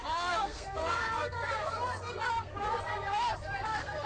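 Several people talking loudly over one another in a heated argument, their voices overlapping so that no single line of speech stands out.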